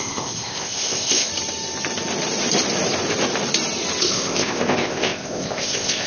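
Ridge gourd pieces sizzling in hot oil in a kadhai while being stirred with a metal ladle, which scrapes and clicks against the pan several times.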